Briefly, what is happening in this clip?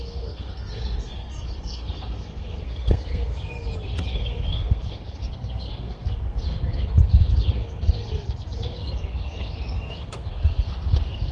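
Several wild birds chirping and singing in short, overlapping phrases, over a low, uneven rumble.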